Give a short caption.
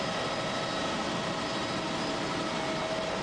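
Helicopter in flight heard from inside its cabin: its engine and rotor make a steady, loud noise with several steady whining tones held through it.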